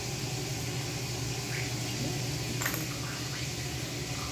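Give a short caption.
Dishwasher running, a steady rush of spraying water over a low, even hum of its motor. A few light clicks of plastic Lego Technic pieces being handled.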